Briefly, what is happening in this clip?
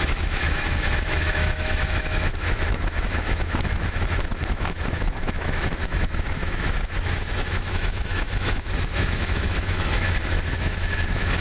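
Snowmobile engine running at speed, almost buried under heavy wind buffeting on the microphone.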